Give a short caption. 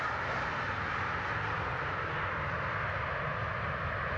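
Boeing 737's CFM56 jet engines running loud and steady as the airliner rolls along the runway.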